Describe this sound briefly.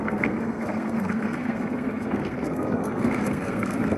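Bicycle rolling along a concrete sidewalk: a steady rolling hum with scattered clicks and rattles from the bike.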